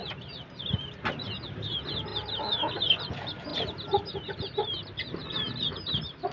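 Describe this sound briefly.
Backyard chickens: chicks peeping in a constant run of short, high chirps while hens cluck.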